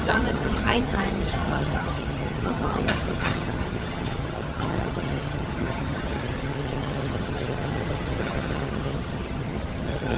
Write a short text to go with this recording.
inside the traditional stuttgart market hall - a walk thru the location, soundmap d - social ambiences and topographic field recordings